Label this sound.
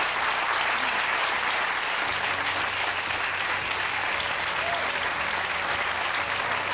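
audience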